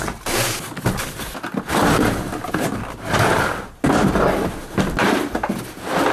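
A hard plastic tool case is handled on a workbench: it slides out of its cardboard box with rustling and scraping, knocks down on the bench about halfway through, and clicks and clunks as its lid is unlatched and lifted open.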